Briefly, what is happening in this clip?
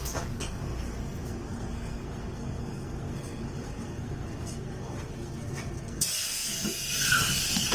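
City bus's pneumatic passenger doors working at a stop.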